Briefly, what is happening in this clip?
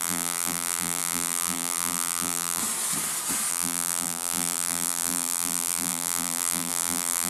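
Steam locomotive giving off a steady, unbroken hiss of escaping steam.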